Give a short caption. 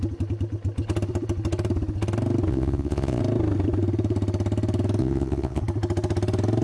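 Yamaha TimberWolf ATV's single-cylinder four-stroke engine running steadily with small rises and falls in engine speed. It has a loud exhaust from a rusting muffler, which the owner says makes it sound like a Harley.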